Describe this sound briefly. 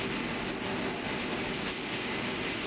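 WashTec SoftCare 2 Pro car-wash dryer blowing: a loud, steady rush of air from its blowers as the roof-dryer nozzle travels along the car.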